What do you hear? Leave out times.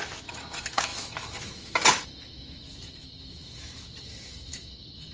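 Plastic knocks and rattles from a Cube 3 PLA filament cartridge being handled.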